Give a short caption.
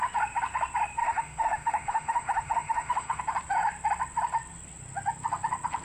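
White-breasted waterhen (ruak-ruak) call played through a small speaker as a hunting lure.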